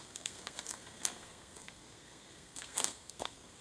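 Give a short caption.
Plastic and cardboard packaging rustling and crinkling as items are lifted out of a cardboard box and handled, in several bursts of crackly clicks with short pauses between them.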